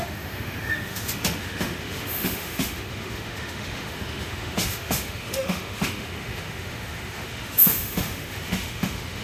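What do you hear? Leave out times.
Freightliner freight train passing.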